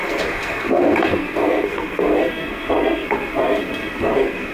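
Doppler ultrasound flow signal from the probe in the ligation proctoscope: a pulsing whoosh with each heartbeat, about one and a half beats a second, over a steady hiss. It is the sound of arterial blood flow in a hemorrhoidal artery. The loudest beat, about half a second in, comes with a sharp click.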